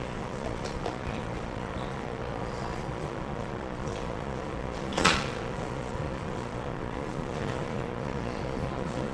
A departing and leaving train at the train station
Schwäbisch Gmünd, Germany, May 2014